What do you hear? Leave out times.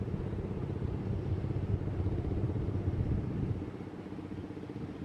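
Jet airliner engines heard from a distance.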